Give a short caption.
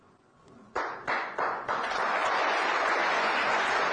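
Studio audience applauding.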